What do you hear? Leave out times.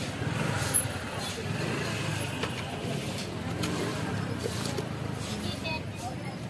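Roadside street ambience: a steady rumble of passing traffic with indistinct voices of people around.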